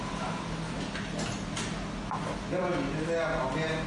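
A single sharp click a little past halfway, followed by indistinct voices talking in the background, over a steady low hum.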